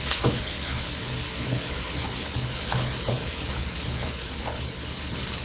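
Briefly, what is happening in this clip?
Mixed vegetables sizzling in butter in a nonstick wok while a wooden spatula stirs them: a steady frying hiss with a few scattered knocks and scrapes of the spatula against the pan.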